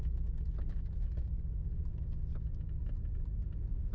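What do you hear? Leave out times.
1997 Chevrolet Corvette's LS1 V8 running steadily under light throttle as the car rolls along slowly, heard from inside the cabin as a low rumble. Scattered small clicks and knocks sound over it.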